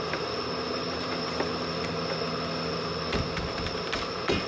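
A rubber door seal being pressed and bumped by hand onto the metal pinch seam of a Porsche 914 door, giving three sharp knocks in the second half over a steady background hum.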